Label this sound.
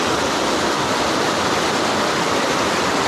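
stream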